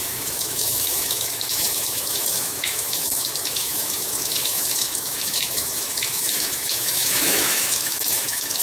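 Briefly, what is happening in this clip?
Water spraying from a garden hose nozzle onto a car's body.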